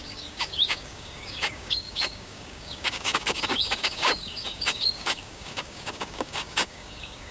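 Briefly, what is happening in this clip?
Small birds chirping and twittering outdoors.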